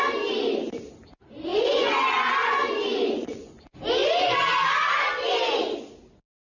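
A class of young children chanting short phrases together in unison, three times, each phrase about two seconds long; the sound cuts off abruptly near the end.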